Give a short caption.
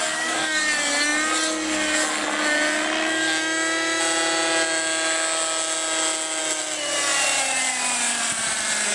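50-size nitro engine and rotors of a Compass 3D Plus radio-controlled helicopter running at high speed through aerobatic flight, the pitch dipping and recovering several times as the load changes.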